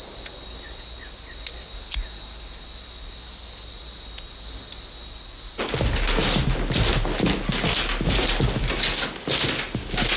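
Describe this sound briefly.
Insects trilling steadily in a high, finely pulsing drone, with a couple of faint clicks.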